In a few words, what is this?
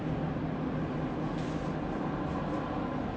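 tugboat engine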